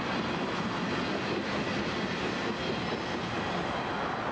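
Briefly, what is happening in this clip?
Freight train rolling along the rails, a steady rumble and rush of steel wheels on track that keeps going, without letting up, as the rear of the train moves off.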